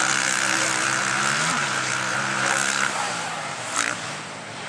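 Race quad (ATV) engine running hard as it passes close by, its pitch briefly rising and dropping back about one and a half seconds in, then falling away after about three seconds. A short sharp click near the end.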